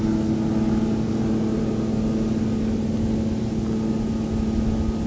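A motor running steadily at constant speed: an even, pitched hum over a low rumble that does not change.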